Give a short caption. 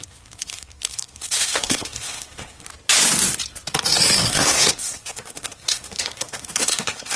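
Cardboard parcel being opened by hand: packing tape tearing off the cardboard and crumpled kraft packing paper rustling and crinkling, in irregular bursts with small knocks of the box.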